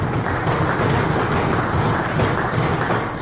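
Many people clapping together, a steady run of applause from a seated group of legislators.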